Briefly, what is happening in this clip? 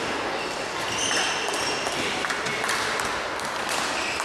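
Badminton hall sounds: sneakers giving several short, high squeaks on the court floor, sharp clicks of rackets striking a shuttlecock, and a steady hall hubbub.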